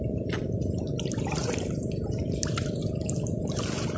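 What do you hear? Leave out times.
Small waves lapping and dripping at a lake's stony edge, scattered little splashes over a steady low noise.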